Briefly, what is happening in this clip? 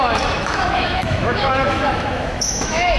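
Basketball being dribbled on a hardwood gym floor during live play, amid players, coaches and spectators calling out, all echoing in a large gymnasium.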